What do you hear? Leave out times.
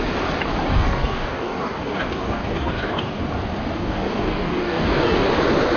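Rushing of a rocky creek cascading over boulders.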